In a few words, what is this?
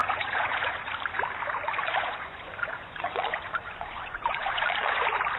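water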